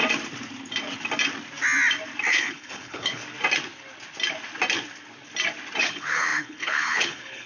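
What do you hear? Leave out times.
Butcher's knife cutting and scraping flesh off a skinned cow's head, a run of irregular short scrapes and clicks. Crows caw several times in the background.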